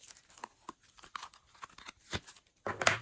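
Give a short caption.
Thick slime being squeezed out of a plastic container and pressed by hand, giving a run of sticky crackling and peeling clicks.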